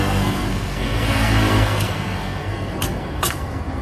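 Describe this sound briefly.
A motor vehicle passes by.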